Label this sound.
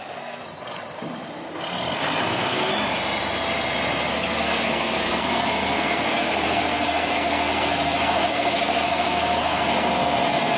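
truck engine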